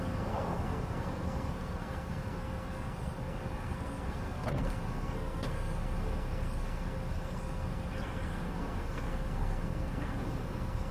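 A 2020 Ford Explorer Platinum's power liftgate closing, ending in one loud thud as it shuts about four and a half seconds in, followed by a faint click. Under it, the SUV's engine idles steadily.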